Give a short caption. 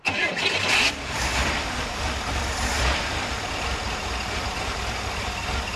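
1966 Corvair's air-cooled flat-six being started.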